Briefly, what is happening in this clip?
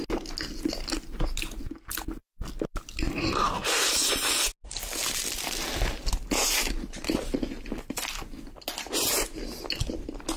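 Close-miked eating of crisp pastries: sharp crunching bites into flaky pie crust and crusty cream-puff shells, with chewing in between.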